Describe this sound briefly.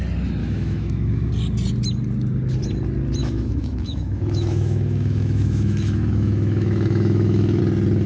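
Diesel air heater running with a steady low hum from its combustion fan and exhaust.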